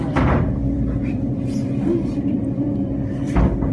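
Two sharp thumps, one about half a second in and a louder-looking one near the end, over a steady low hum.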